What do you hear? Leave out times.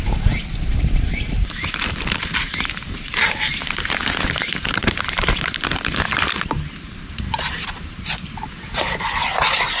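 Utensils knocking and clinking against a metal mess tin, with liquid being poured and a spoon scraping around the tin as it stirs batter.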